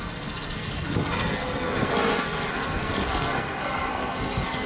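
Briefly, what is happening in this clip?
Radio-controlled model helicopter in flight: a steady motor and rotor drone.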